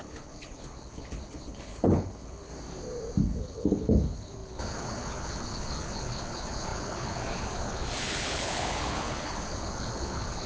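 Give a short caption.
Insects chirring steadily outdoors in a high, fast-pulsing drone.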